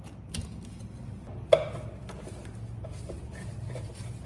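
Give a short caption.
Scattered metal clinks, knocks and short scrapes of hand tools and sheet-metal parts being handled while dismantling an old refrigerator's compressor compartment: the drip tray being pulled out and a screwdriver working at the compressor relay and wiring.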